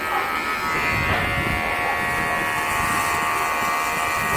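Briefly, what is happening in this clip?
Electric hair clippers buzzing steadily while being run over the head to shave the hair off.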